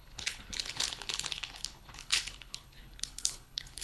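Plastic Kit Kat wrapper crinkling as it is handled and torn open, a quick run of irregular crackles with a louder crackle near the end.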